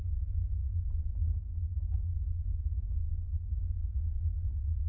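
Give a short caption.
A 1990 VAZ 21063 with a 1.3-litre four-cylinder engine driving along a sandy dirt road, heard from a camera on its bonnet: a loud, steady low rumble of engine and tyres on the track.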